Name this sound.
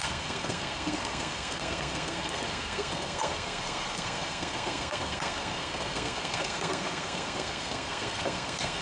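cooking pot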